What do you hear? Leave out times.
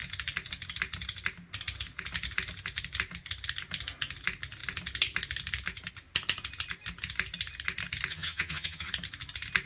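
Fast, continuous typing on a custom tenkeyless mechanical keyboard: lubed Cherry MX Clear tactile switches with 63.5 g Sprit springs, mounted in an aluminium plate, with GMK white-on-black keycaps and Cherry stabilizers.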